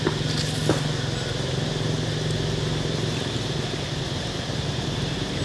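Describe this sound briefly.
Outdoor background noise.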